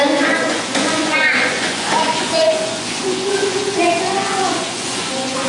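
Young children's voices chattering in a classroom, several talking at once and not as one clear speaker.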